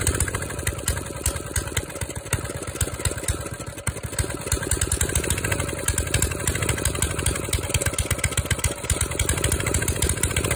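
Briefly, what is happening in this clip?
Diesel engine idling after a cold start, running on through its warm-up with an even, sharp knocking clatter.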